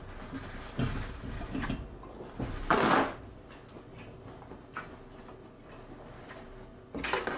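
Close-up eating and handling sounds of someone eating lobster tails: soft chewing and clicks, and a louder noisy burst about half a second long about two and a half seconds in. Near the end comes a cluster of crinkling as a paper towel is picked up.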